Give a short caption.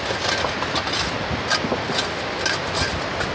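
Steady rushing of water flowing down a stone-lined channel.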